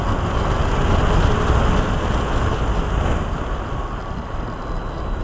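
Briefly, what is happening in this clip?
Electric motor and propeller of a Micro Interceptor RC plane whining at a steady pitch, under loud wind rushing over the onboard camera's microphone.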